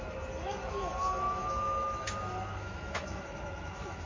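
Dubai Metro train running into a station, heard from inside the car: a steady low rumble with a high motor whine that rises slightly in pitch, and two sharp clicks near the middle and end.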